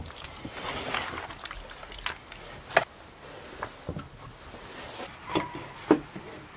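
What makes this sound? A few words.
wooden bowl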